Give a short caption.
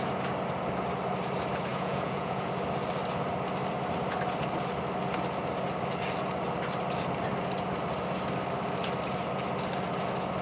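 Steady drone of a diesel railcar heard inside the passenger cabin, a low engine hum under an even rumble of running noise, with a few faint ticks.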